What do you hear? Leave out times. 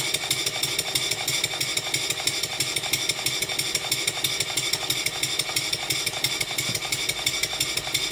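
Stuart "James Coombes" model table engine running on compressed air: regular exhaust beats with light mechanical clatter.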